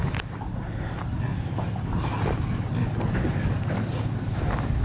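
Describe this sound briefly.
A vehicle engine idling: a steady low hum that holds one pitch, with a few faint scattered clicks over it.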